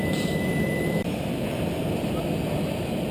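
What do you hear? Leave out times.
Homag BAZ 32/50K Optimat CNC machining centre running, a loud steady machine noise.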